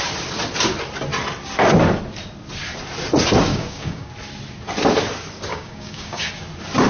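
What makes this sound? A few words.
cardboard box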